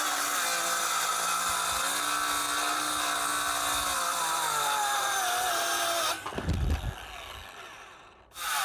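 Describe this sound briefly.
Ryobi cordless circular saw ripping a wooden board lengthwise into slats. After a quieter stretch with a few knocks of the board being handled.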